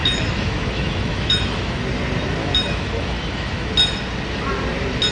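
Level-crossing warning bell ringing at an even pace, a short metallic ding about every one and a quarter seconds, five times, over a steady low rumble.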